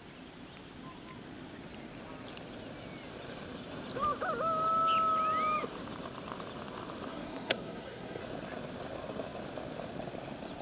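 A rooster crows once, about four seconds in, ending on a long held note, over faint chirps of small birds. A single sharp click comes a few seconds later.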